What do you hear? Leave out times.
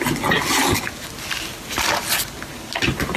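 Makeup pouches rustling as they are gathered up and handled, in short scattered bursts.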